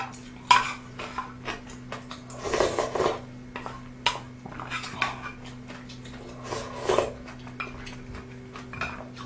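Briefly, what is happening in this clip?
A spoon clinking and scraping against a small yellow aluminium bowl and ramen pot.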